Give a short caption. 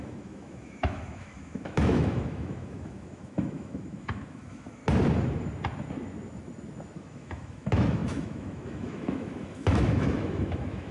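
Fireworks shells bursting.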